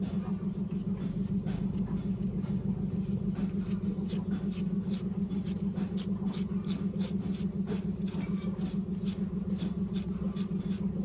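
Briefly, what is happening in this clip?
Knife blade scraping gel off a peeled aloe vera leaf in repeated short strokes.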